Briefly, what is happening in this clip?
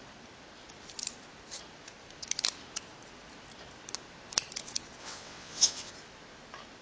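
Sharp plastic clicks and snaps from a 3D-printed plastic bag clip being worked open and shut by hand.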